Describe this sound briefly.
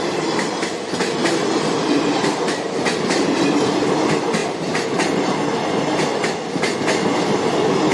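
Indian Railways express passenger train passing at speed close by.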